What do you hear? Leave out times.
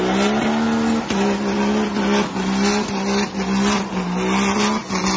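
Pickup truck doing a burnout.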